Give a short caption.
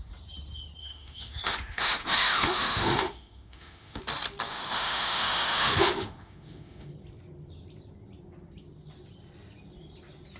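Makita cordless drill boring holes through the plastic rim of a cut-out IBC tank top.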